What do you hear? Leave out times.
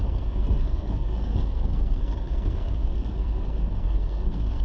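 Car cabin while driving in heavy rain: steady low engine and tyre rumble on the wet road, with rain hissing on the windshield.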